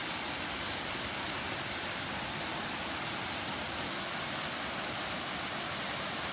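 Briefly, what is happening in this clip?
Waterfall pouring into a rocky river pool.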